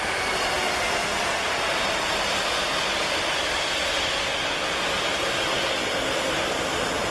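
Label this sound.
jet engine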